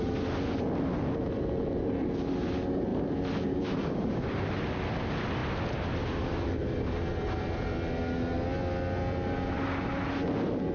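Sport motorcycle engine running at steady highway speed, its note holding nearly level, under loud wind rush over the microphone.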